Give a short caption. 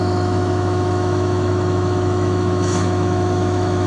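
Tow-behind wood chipper's engine running at a steady speed with a constant hum, with a few short rushes of noise over it.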